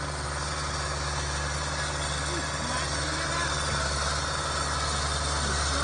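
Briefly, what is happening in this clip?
Skid steer loader's engine running steadily as the machine works over a gravel driveway, growing slowly louder as it comes closer.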